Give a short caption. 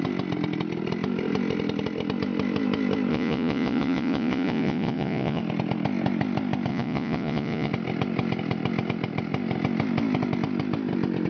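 Husqvarna 394 XP two-stroke chainsaw engine running continuously.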